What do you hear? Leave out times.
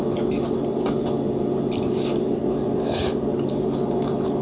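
Close-miked eating sounds of Samyang spicy instant noodles: a metal fork and spoon stirring and lifting the saucy noodles in a ceramic bowl.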